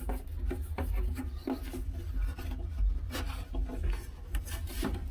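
Rubbing and scraping of a threaded through-hull fitting being screwed on and tightened by hand, with scattered light clicks, the sharpest about one and a half seconds in, over a steady low rumble.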